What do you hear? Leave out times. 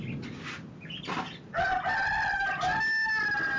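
Thin plastic bag rustling and crinkling in irregular bursts as it is handled.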